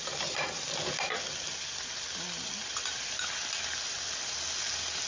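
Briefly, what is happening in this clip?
Sliced beef sizzling in a frying pan while a metal spatula stirs it, scraping and clacking against the pan many times.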